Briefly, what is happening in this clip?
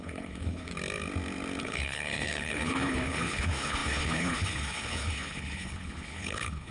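Yamaha YZ250F four-stroke single-cylinder dirt bike engine revving up and down as the bike is ridden around a motocross track, the throttle opening and closing through the turns, with several quieter off-throttle dips. Wind buffets the helmet-mounted microphone and the ride adds frequent knocks.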